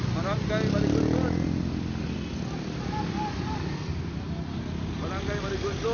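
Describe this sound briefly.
Motorcycles and cars of a motorcade passing along a street.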